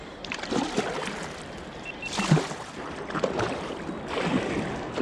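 Water splashing and sloshing around a fishing kayak in surges roughly once a second, with three short faint beeps about two seconds in.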